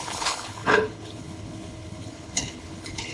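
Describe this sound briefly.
Bread roll deep-frying in hot oil in a stainless steel kadai, a steady sizzle, with a few sharp clinks of a metal slotted spoon against the pan as the roll is turned.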